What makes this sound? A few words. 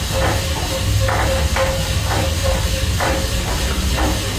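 clicks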